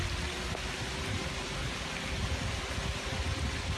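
Steady rain falling, with one sharp tap about three-quarters of a second in.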